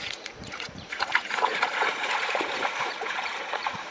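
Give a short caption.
Bare feet splashing and wading through a shallow stream.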